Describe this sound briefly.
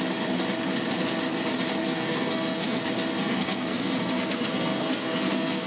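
Metal lathe running, with a few light clicks.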